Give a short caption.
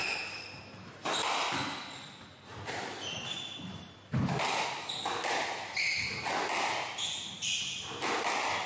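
Squash rally.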